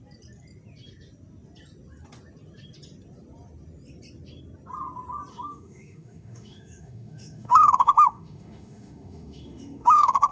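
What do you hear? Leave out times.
Zebra dove (perkutut) cooing.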